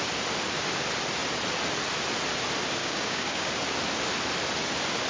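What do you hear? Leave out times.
Steady, even hiss with nothing else in it: the noise floor of a silent home-movie transfer.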